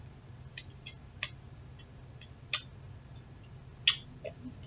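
Irregular light clicks and crinkles of stiff clear plastic packaging being picked and pried open by hand, with one louder crackle about four seconds in.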